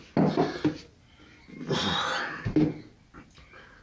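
A man burps loudly about half a second in, from air gulped down while chugging a bottle of milk drink, then breathes out heavily. A single sharp knock sounds just before three seconds in.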